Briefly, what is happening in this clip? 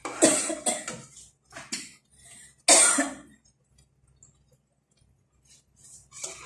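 A metal ladle and spatula scraping and clinking against the inside of a stainless steel pot as a thickening milk-and-sugar mixture is stirred, in several bursts of stirring with short pauses between.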